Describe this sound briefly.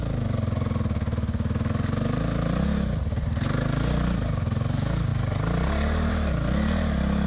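Honda CRF450X dirt bike's single-cylinder four-stroke engine, heard from on the bike, revving up and down over and over as it climbs a rough forest trail.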